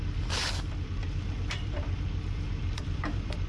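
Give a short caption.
A farm vehicle's engine running steadily.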